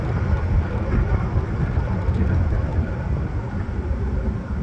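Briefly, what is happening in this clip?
Wind buffeting the microphone over the rolling rumble of an electric scooter riding steadily along an asphalt road.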